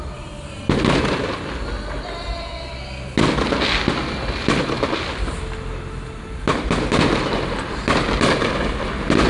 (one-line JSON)
{"title": "Niaosong Rd., Shuilin Township, Yunlin County - Small village night", "date": "2018-05-07 20:59:00", "description": "Small village night, Traffic sound, temple fair, sound of fireworks\nBinaural recordings, Sony PCM D100+ Soundman OKM II", "latitude": "23.51", "longitude": "120.23", "altitude": "6", "timezone": "Asia/Taipei"}